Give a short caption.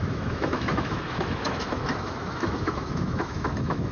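A 15-inch gauge miniature railway train passing close by, its locomotive engine running and its wheels clicking over the rail joints.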